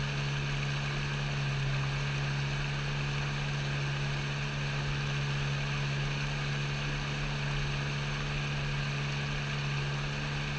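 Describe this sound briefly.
A steady low-pitched mechanical drone with an even hiss over it, unchanging throughout.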